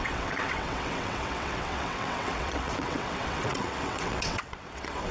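A few light clicks and taps of plastic and metal as a precision screwdriver handle is taken from its plastic case and a bit is pushed into its tip. The sharpest click comes a little before the end, over a steady background hum and hiss.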